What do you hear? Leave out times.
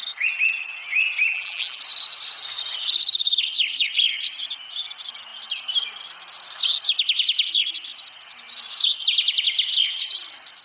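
Songbirds chirping and trilling in quick, repeated bursts.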